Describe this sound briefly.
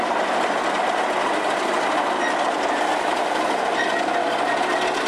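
A Class 33 and a Class 37 diesel locomotive working in multiple, their engines running as they pass along the track: a Sulzer eight-cylinder in the 33 and an English Electric V12 in the 37, with wheels clattering on the rail.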